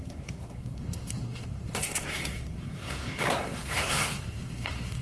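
Metal clinking and scraping as pliers stretch a coil spring and work it against a titanium exhaust pipe joint to hook it into place, with a few separate clinks, a longer scrape about three and a half seconds in, and a sharp click near the end.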